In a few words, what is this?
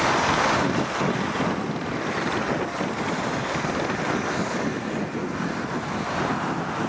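jet engine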